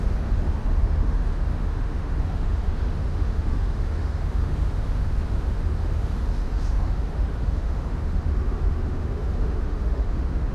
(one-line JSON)
{"title": "river ship Haimatland, islands tail, Mitte, Berlin, Germany - land, water", "date": "2015-09-02 14:01:00", "description": "spoken words, wind, streets and river traffic, swifts close to the water surface\nSonopoetic paths Berlin", "latitude": "52.51", "longitude": "13.41", "altitude": "32", "timezone": "Europe/Berlin"}